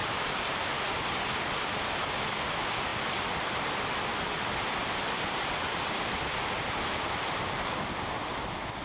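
Steady rush of wind over a camera's microphone mounted outside a car at speed, with no engine note standing out. It fades near the end.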